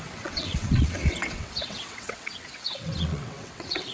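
A pig eating from a trough with its snout buried in the bowl: irregular chomping, snuffling and low grunts, loudest about a second in and again near three seconds.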